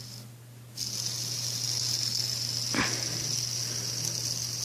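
Fidget spinner's center ball bearing spinning up about a second in, then running with a steady high whir, with one sharp click about three seconds in. The bearing is rattly.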